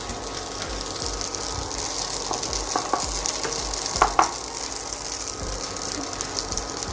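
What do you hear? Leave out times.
Spaghetti frying with bacon and dried chillies in olive oil in a nonstick pan: a steady crackling sizzle, with a few sharp knocks of a wooden spatula against the pan.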